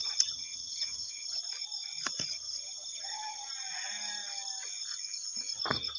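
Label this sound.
crickets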